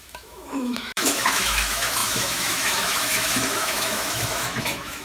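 Steady hiss at a gas stove with a frying pan of omelette mixture on it. It starts suddenly about a second in and dies away near the end.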